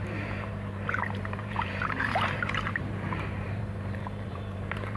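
Water sloshing and splashing in a plastic bucket as a hand stirs in salt, molasses and probiotic to dissolve them. Short splashes come in the middle seconds, over a steady low hum.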